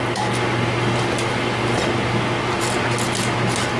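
A few small, sharp plastic clicks and taps as hands fit propellers onto the motors of an FPV racing quadcopter, over a steady low hum. The clicks are scattered: one just after the start, one about two seconds in, and a quick cluster past three seconds.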